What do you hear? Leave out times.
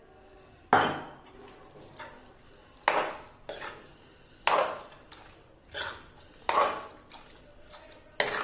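A steel spoon stirring and scraping thick ground chana dal paste being roasted in ghee in a metal kadhai.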